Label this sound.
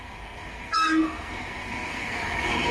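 train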